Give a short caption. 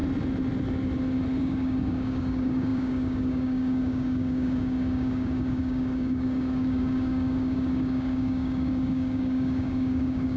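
BMW S1000RR's inline-four engine running at steady revs, heard from on board, over a steady rush of wind and road noise.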